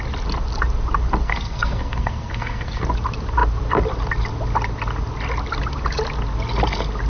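Small splashes and drips of water lapping against a kayak's hull, heard as many scattered light ticks over a low steady rumble.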